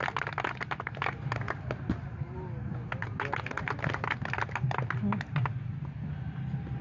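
Onlookers clapping irregularly in two quick runs, the first during the opening couple of seconds and the second around the middle, with crowd voices underneath.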